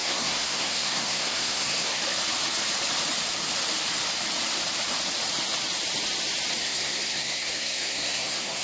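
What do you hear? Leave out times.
Small waterfall splashing down a stepped rock face.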